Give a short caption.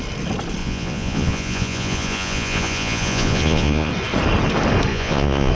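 Mountain bike riding a dirt single track: a steady wind rush on the microphone, with the bike's rattles and scattered knocks over the rough ground.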